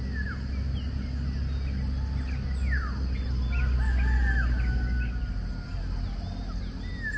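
Several birds chirping and giving short falling whistled calls, over a steady high drone and a low rumble that drops away about five and a half seconds in.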